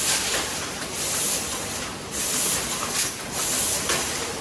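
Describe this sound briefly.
Cornetto cone filling line running: steady machine noise with frequent irregular metallic clacks from the carrier plates and cone holders, and short hisses of compressed air from the pneumatic dosing gear.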